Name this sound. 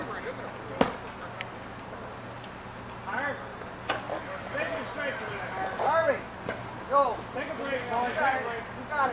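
roof chopping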